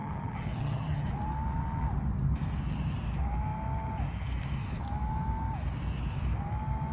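Small electric motor of an automatic cat toy whining in short bursts, five times, each under a second, as its feather wand swings round in starts and stops. A few faint clicks come between the bursts.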